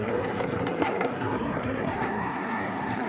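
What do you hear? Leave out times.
Roller coaster ride heard from the moving train: a loud, steady rush of wind and track noise, with a thin tone that wavers and glides in and out now and then.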